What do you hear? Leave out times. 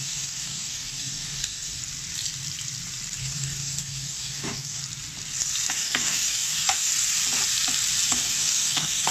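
Pounded ginger and garlic with cumin and mustard seeds sizzling in hot oil for a tempering, stirred with a spoon that clicks against the pan again and again.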